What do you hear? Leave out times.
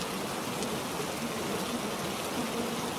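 Steady rain-like hiss with an even level throughout, the masking background sound of a subliminal track.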